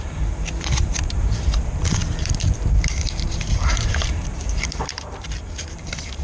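Foil sachet of Sugru mouldable glue being handled and torn open: intermittent crinkling and sharp crackles of the foil wrapper, over a low rumble.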